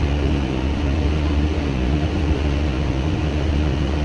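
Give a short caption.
Volvo B7TL double-decker bus driving, heard inside the upper deck: a steady low rumble with a constant whine over it, the vacuum-cleaner-like 'hoover' sound.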